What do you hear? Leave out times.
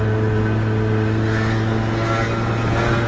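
Motorbike engine running steadily while being ridden.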